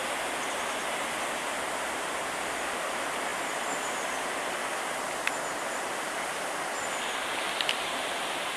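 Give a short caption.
Steady rush of river water, even and unbroken.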